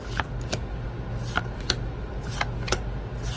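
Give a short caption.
A stack of Magic: The Gathering trading cards being flicked through one card at a time.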